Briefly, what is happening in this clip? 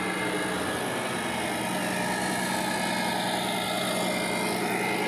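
Steady engine-like running sound with a few thin, constant whining tones, from remote-control model semi trucks driving past, the kind of simulated diesel engine sound that a scale truck's sound module plays.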